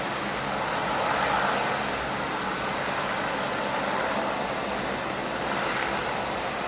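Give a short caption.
Steady drone of helicopters hovering overhead, an even noise with a faint low hum and no sharp events.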